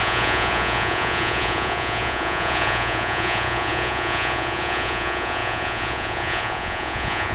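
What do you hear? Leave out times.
MTZ 892 tractor's diesel engine running steadily under load while pulling a reversible plough through stubble.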